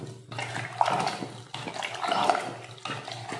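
Ladle stirring thin sambar of bottle gourd, tomato and dal in an open pressure cooker, the liquid sloshing and swishing in a few swells.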